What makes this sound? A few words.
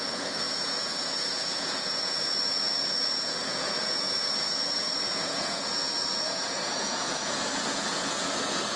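jet engine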